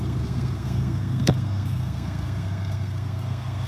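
Steady low hum of an idling engine, with one sharp click about one and a half seconds in.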